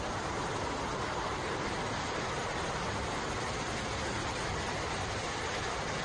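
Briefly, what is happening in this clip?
Loud, steady roar of a violent storm: strong wind and heavy driving precipitation, with wind buffeting the microphone.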